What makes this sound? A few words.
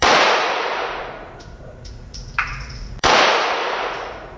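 gunshot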